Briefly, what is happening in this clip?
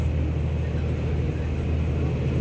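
Steady low drone of a DR2800 diesel multiple unit's underfloor diesel engine, heard from inside the passenger cabin while the train is under way.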